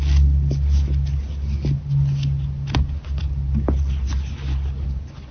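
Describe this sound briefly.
Nylon paracord rubbing and rustling in short scratches as the cords are handled, threaded and pulled tight into macrame knots, over a steady low hum.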